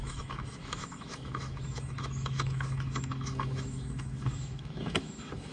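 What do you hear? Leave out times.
Small clicks and rattles of cable plugs being handled and pushed into the connector ports on the back of a fish finder.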